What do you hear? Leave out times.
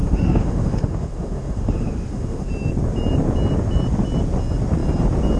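Wind buffeting the microphone in flight, the loudest sound throughout, with a paragliding variometer beeping in short high tones that step up and down in pitch, signalling that the glider is climbing in rising air.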